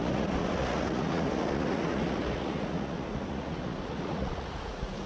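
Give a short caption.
Ocean surf breaking and washing up the beach, with wind buffeting the microphone.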